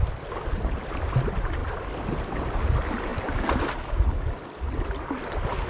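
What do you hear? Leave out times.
Lake waves crashing on the shore.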